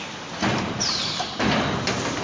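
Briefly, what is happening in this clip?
Metal brake-shoe parts and a steel jig being handled on the steel bed of a press, clanking and scraping.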